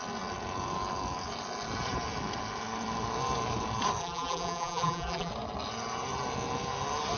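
2022 Volcon Grunt electric off-road motorcycle picking up speed to about 30 mph, then running steadily: a high electric-motor whine over tyre and wind noise, easing off slightly near the end.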